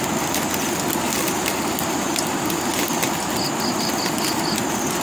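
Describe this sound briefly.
Steady hiss with light crackling from a wok heating over a small wood fire.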